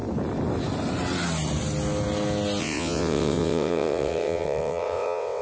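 Two single-cylinder sport motorcycles, a Yamaha R15 V3 and a modified Honda Winner, pass flat out at top speed. Their rush and engine note rise as they approach, the note drops in pitch as they go by about three seconds in, then a steady high engine note fades as they pull away.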